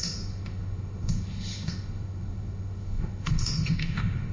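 Computer keyboard keys and mouse buttons clicking a few times at irregular intervals, with a short cluster of clicks about three and a half seconds in.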